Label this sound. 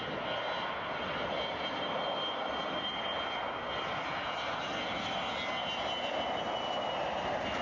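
jet engine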